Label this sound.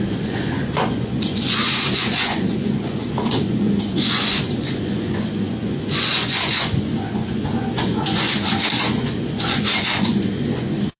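vegetable peeler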